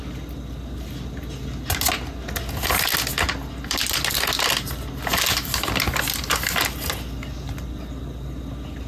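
Packaging being crinkled and rustled in a run of short bursts, from about one and a half seconds in until about seven seconds in.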